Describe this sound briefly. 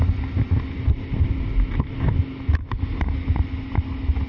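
Single-engine piston plane's engine and propeller droning steadily in the cabin, with no change in pitch.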